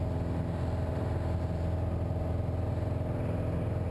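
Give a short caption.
Single-engine piston airplane's engine and propeller running steadily in flight, a constant drone heard from inside the cabin.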